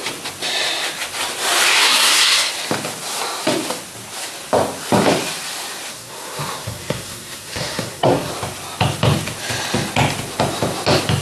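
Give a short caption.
Hands patting and pressing a round of kesra dough flat on a floured worktop: a run of soft slaps and knocks.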